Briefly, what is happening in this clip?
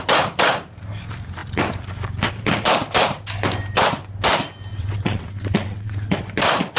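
Semi-automatic pistol fired in rapid strings during a practical shooting stage: several dozen sharp shots, many in quick pairs.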